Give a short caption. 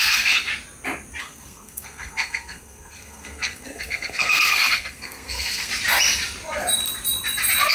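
Animal calls.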